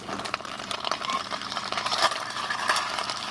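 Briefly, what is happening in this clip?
Food sizzling and crackling as it fries in a pan, with a dense patter of small pops.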